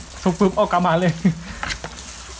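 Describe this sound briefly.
Hands rubbing and kneading a seasoning paste into a whole raw chicken in a bowl, a wet, crackly squishing with a few sharp clicks, under a man's voice talking.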